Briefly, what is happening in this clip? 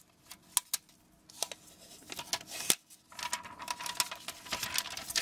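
Scattered light clicks and taps of a box and phone being handled.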